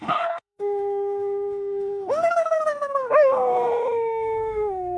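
A dog howling: long held notes that jump higher a little over two seconds in, then waver and slide down toward the end. A short sound at the very start is cut off abruptly.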